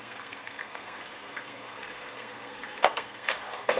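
Potato pieces frying in hot oil in a skillet: a steady sizzle with light crackling, and a few sharper crackles about three seconds in and near the end.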